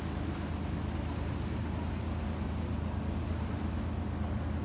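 Passenger catamaran's engines running steadily underway, a constant low drone under an even rush of wind and water.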